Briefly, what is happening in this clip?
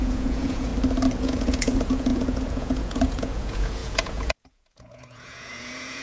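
Small clicks of glassware as melted condensed milk is poured into cake batter in a glass mixing bowl.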